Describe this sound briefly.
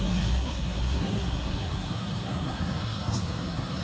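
A large engine running steadily with a deep hum.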